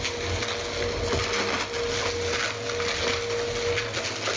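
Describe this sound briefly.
Bissell PowerForce upright vacuum cleaner running over a rug, its brushroll crunching and rattling as it sucks up glitter, sequins, confetti and grit.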